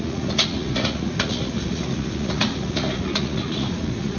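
A metal ladle stirs and scrapes noodles in a wok, clanging sharply against it about every second. Under it, food sizzles and a gas wok burner roars steadily.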